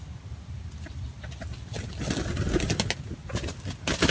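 Rustling and crackling in dry grass and leaves, with a low wind rumble on the microphone. The rustling grows louder about halfway through and is loudest near the end.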